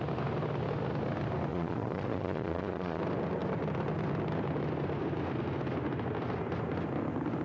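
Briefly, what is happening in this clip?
Saturn V rocket's five F-1 first-stage engines at liftoff and during the climb: a steady, deep rumble of noise that holds with little change throughout.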